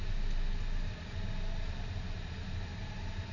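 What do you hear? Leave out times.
Airbus A321's jet engines winding up.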